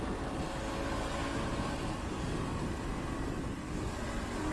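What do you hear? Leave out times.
Trail motorcycle engine running hard, its pitch rising and falling as the rider opens and eases the throttle, over a heavy rumble of wind and road noise.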